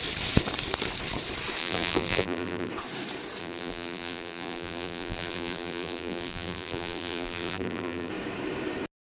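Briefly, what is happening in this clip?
Electric arc welding on a steel hatchet head.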